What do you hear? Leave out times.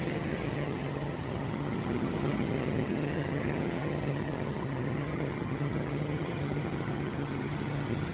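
City buses running and passing at close range along a busy street, their engines steady under the general traffic noise.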